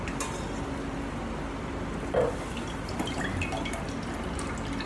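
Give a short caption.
Coconut milk trickling and dripping through a small mesh strainer into a metal pot.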